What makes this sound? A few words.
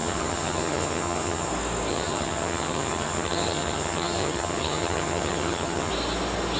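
insect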